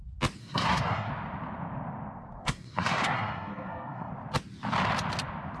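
Three shotgun blasts about two seconds apart from a pump-action shotgun, each followed by a long rolling echo, with smaller sharp clacks between the shots.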